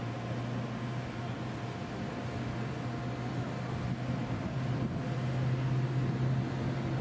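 A low engine hum running steadily and slowly growing louder.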